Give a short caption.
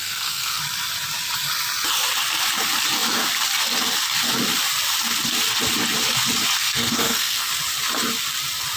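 Blended spice paste with chopped green tomatoes and chillies sizzling in a metal wok as it cooks down, stirred with a metal spatula that scrapes and knocks against the pan now and then.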